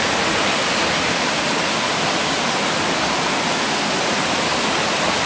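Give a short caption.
Steady rush of water over the small cascades of the Ras el-Ma river.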